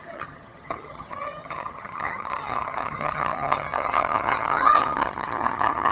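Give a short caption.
Child's kick scooter rolling on a concrete driveway.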